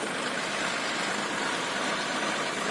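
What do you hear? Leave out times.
John Deere tractor's diesel engine idling steadily.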